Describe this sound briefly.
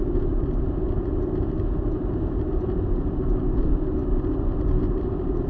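Steady road and engine noise of a car cruising at highway speed, heard inside its cabin.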